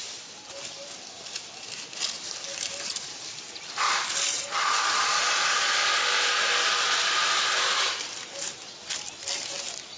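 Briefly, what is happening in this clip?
Rustling and crackling in dry leaf litter, with many small scattered clicks.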